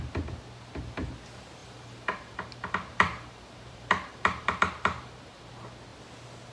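Light clicks and taps in three short clusters over a faint steady hum.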